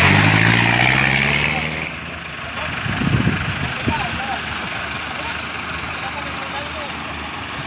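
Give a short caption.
Off-road 4x4 engine revving hard as it churns through deep mud, its pitch rising and falling.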